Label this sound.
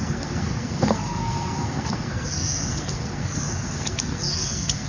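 animal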